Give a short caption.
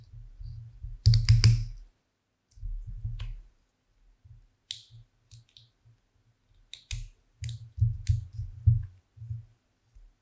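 Wooden pieces of a homemade popsicle-stick beyblade clicking and knocking as its layers are fitted together by hand, with soft low bumps from handling.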